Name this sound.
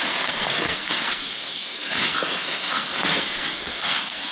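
footsteps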